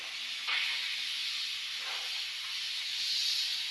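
Steam hissing steadily out of a pressure cooker's vent after its whistle weight has been taken off, releasing the pressure once the dal is cooked; one short knock a little under a second in.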